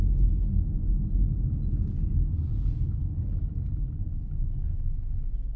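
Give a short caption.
Steady low road rumble inside a moving car's cabin.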